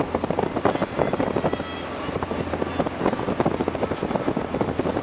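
Wind buffeting the microphone in a rapid, irregular flutter over the steady low drone of a Regal cabin cruiser running under power, its hull moving through the water.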